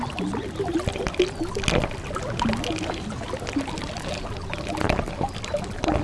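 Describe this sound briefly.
Water trickling and gurgling continuously, with many small irregular bubbling blips.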